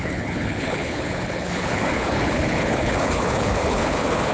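Surf on a sandy beach: a small wave breaks and washes up the sand, its rush swelling about two seconds in and loudest near the end, with wind rumbling on the microphone.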